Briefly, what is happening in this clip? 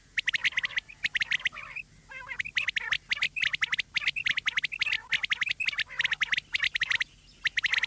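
Quail calling.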